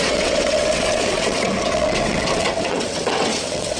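Hino dump truck's engine running with the tipper bed raised, a steady whine over the engine. From a little past halfway, short clattering knocks as gravel and stones spill from the tailgate onto the road while the truck moves forward spreading its load.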